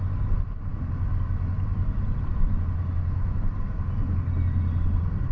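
Narrowboat's diesel engine running steadily while cruising, a low-pitched steady sound heard from the bow.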